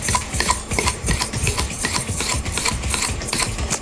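Light, irregular scraping strokes with small clicks: a kitchen knife blade being drawn across the rim of a ceramic mug to sharpen it.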